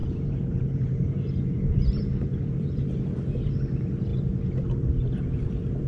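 Steady low mechanical hum of a boat's bow-mounted electric trolling motor holding the boat in place. A short hiss comes near the end.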